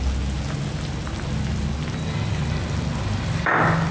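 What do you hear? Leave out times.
Pot of soup simmering, a steady low bubbling with faint scattered pops.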